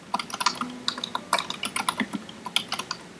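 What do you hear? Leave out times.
Typing on a computer keyboard: quick runs of keystroke clicks with short pauses between them, as a sentence is typed out.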